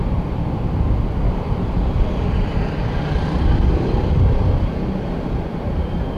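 Outdoor traffic ambience: a steady low rumble of vehicle noise with no distinct single event.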